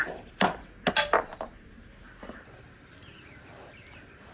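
Ducks quacking briefly at the start, then a few sharp knocks as a large pumpkin is handled on a metal tray, one and then a quick cluster of three about half a second in. After that there is only faint handling sound.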